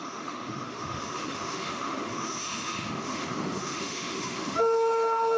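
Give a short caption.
Heritage Tait electric suburban train running along the track, with wheel and rail noise.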